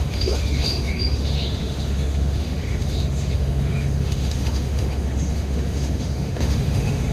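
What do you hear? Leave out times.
Water trickling and splashing, with small birds chirping in short, repeated calls over a steady low hum.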